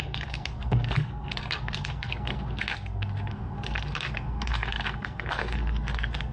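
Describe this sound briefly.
Foil wrapper crinkling and crackling in a dense run of short clicks as it is folded and pressed closed around a block.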